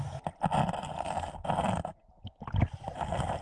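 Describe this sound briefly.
Scuba diver breathing through a regulator underwater.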